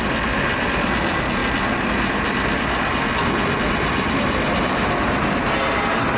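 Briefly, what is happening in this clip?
Steady din of textile mill machinery running in a factory hall.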